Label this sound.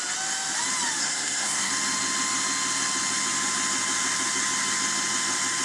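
power drill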